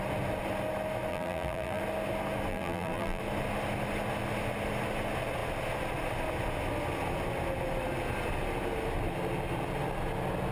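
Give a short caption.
Stock Mazda Miata's four-cylinder engine running hard on a racetrack, its note shifting up and down in steps several times, over a steady rush of road and wind noise.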